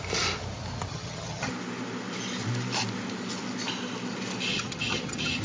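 Handling sounds from a finish nailer being turned over in gloved hands: a few light clicks and short rustles over a steady low hum.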